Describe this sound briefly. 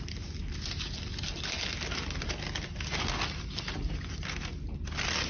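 A sheet of paper being folded and creased by hand, with irregular crinkling and rustling as fingers run along the folds and press them flat against the tabletop.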